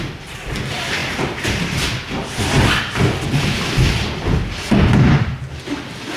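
Bodies moving on foam puzzle mats during an aikido ikkyou takedown: the rustle of cotton practice uniforms and bare feet shifting, then a heavy thump about five seconds in as the partner lands face-down on the mat and is pinned.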